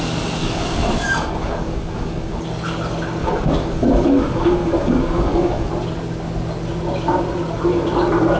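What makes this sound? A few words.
tap water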